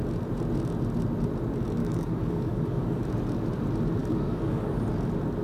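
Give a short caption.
A car driving at steady speed, heard from inside the cabin: a steady low rumble of tyres on the road and engine noise.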